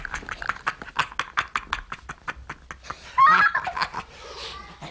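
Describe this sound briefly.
A man and a small child laughing while romping together: a run of quick, evenly spaced laugh pulses.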